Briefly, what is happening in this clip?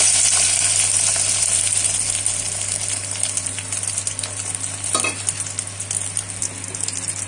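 Beaten egg with chopped onion and green chilli hitting a hot oiled metal pan.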